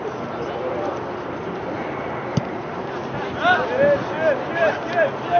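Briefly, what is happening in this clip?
Voices of players and onlookers calling out across a soccer field during play.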